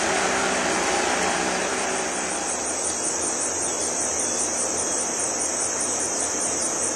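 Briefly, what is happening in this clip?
Insects chirring in a steady high-pitched chorus with a fine rapid pulse.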